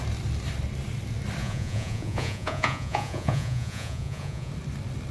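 A wooden spatula stirs and scrapes grated-radish paratha filling around a nonstick frying pan, mixing in curry leaves and mint. A few sharper scrapes and taps against the pan come in a cluster around the middle.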